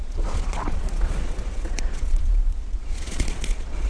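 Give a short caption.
Oil-painting materials being handled off the canvas: irregular soft rustling and scraping.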